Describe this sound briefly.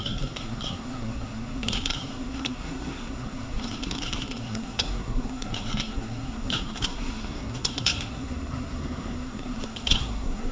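A Noga hand deburring scraper scratching the sharp edge of a bronze bushing's bore, taking off the lip rolled over from turning.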